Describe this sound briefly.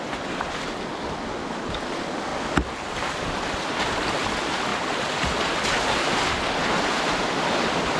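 Rushing whitewater of a steep, fast-moving mountain creek heard up close from a kayak running the rapids, with water buffeting the microphone.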